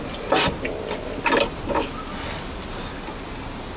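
A few light clicks and knocks from the metal parts of an old drill stand as the tapping fixture's head and clamp handle are handled, all within the first two seconds.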